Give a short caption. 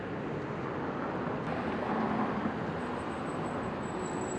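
City street traffic noise: cars passing on the road.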